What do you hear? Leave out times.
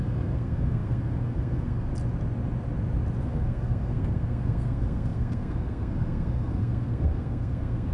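Steady low rumble and hum inside the passenger cabin of a 700 series Shinkansen.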